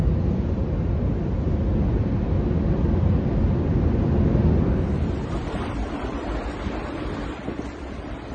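Tornado wind rushing and buffeting a phone's microphone in a loud, steady roar of noise. About halfway through it changes character as a second recording of the same storm wind takes over.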